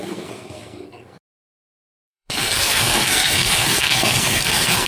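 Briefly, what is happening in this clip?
Hot oil sizzling steadily as chopped garlic, tomato and pepper fry in a pan, with a few faint clicks.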